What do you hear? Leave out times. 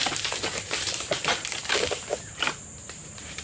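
Hard, dry oil palm fronds crackling and rustling as a long-poled egrek sickle is pulled through them at the crown of the palm. Many sharp crunches.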